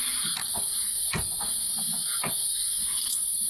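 Steady high-pitched drone of insects, with a few light clicks or taps; the sharpest comes about a second in.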